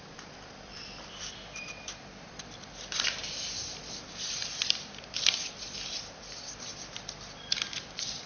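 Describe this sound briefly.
Origami paper rustling and crinkling in the hands as it is folded and creased, in short scattered bursts.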